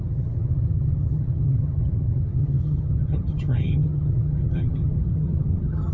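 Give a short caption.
Steady low rumble of a car driving on a snowy, slushy road, heard from inside the cabin.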